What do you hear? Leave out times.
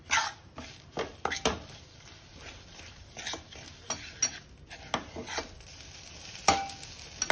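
Steel spoon scraping and clinking against a stainless-steel pan in irregular strokes, stirring besan (gram flour) roasting in ghee.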